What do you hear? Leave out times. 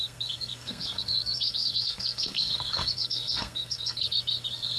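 A group of day-old Australorp chicks peeping, many quick high peeps overlapping almost without let-up, broken by a few short pauses. A faint steady hum runs underneath.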